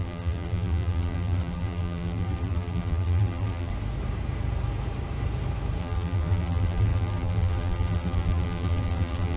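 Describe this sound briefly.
Diesel freight locomotives heading an oil train, approaching. Their deep engine rumble carries a faint steady whine above it and grows steadily louder as they draw near.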